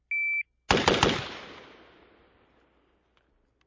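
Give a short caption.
A shot timer's start beep.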